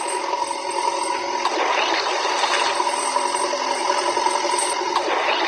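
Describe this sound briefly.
Small electric gear motors of a toy remote-control excavator whirring steadily.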